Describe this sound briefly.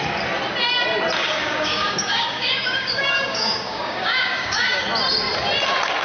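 Basketball game sounds in a gym that echoes: high voices calling out again and again over the play, with the ball bouncing on the hardwood floor.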